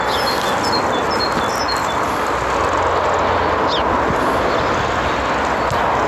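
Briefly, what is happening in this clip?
Steady wind noise, with small birds chirping.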